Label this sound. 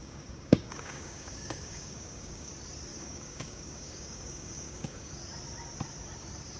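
hoe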